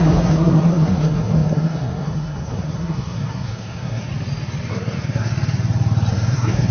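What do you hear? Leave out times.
A motor vehicle engine running, a low steady hum whose pitch drifts slowly.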